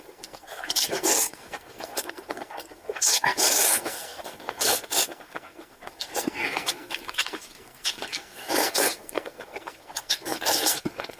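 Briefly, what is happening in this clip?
Mukbang eating sounds.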